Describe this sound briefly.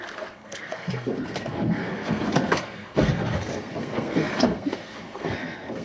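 Water sloshing and slapping against a boat's hull, with irregular knocks and thumps as a large shark is hauled by rope over the side of the boat.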